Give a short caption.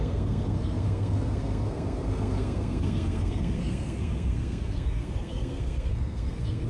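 Steady low rumble of outdoor street ambience, with faint short high chirps now and then.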